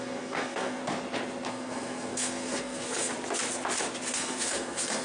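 A run of irregular sharp taps and knocks, several a second and thicker in the second half, over a steady low hum.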